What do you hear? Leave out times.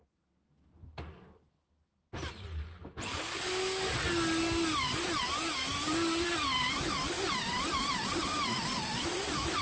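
Handheld electric power tool working wood, its pitch wavering up and down with the load.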